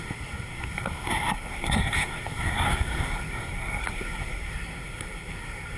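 Segway rolling along a city street with a low steady running noise. The handlebar-mounted camera rattles and knocks, with a few sharp clicks; the loudest is a single click about four seconds in.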